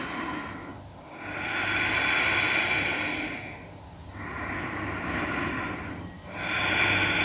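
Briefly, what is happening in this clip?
A woman breathing slowly and faintly through her nose, relaxed.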